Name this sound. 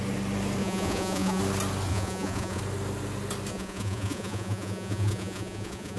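lawn mower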